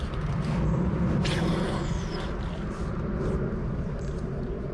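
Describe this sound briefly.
A boat motor running steadily, mostly low in pitch.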